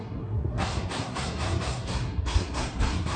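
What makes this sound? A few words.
spray bottle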